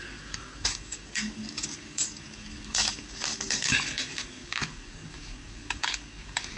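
Light, irregular clicks and plastic rustling from hands handling a small zip-lock bag of lock pins and a 3D-printed plastic pinning tray, the loudest click about three seconds in.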